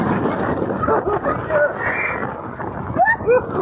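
Spinning wild-mouse roller coaster car running along its steel track: a steady rumble of wheels and wind on the microphone, with a few short rising vocal whoops from riders near the end.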